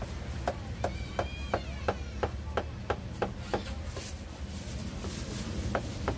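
A meat cleaver chopping braised meat on a thick round wooden chopping block at about three chops a second. The chopping pauses for a second or two partway through, then starts again near the end.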